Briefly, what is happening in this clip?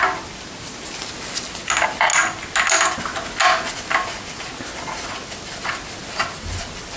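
Steel parts clinking as a cam sprocket is handled and fitted onto the camshaft of a Saab T7 cylinder head.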